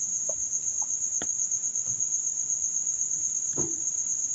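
Crickets trilling steadily in the background, a high continuous pulsing chirr. A faint short low sound comes about four seconds in.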